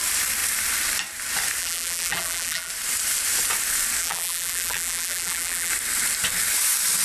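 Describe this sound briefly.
Smoked beef and chili peppers sizzling with a steady hiss as they sear in a 12-inch cast iron skillet.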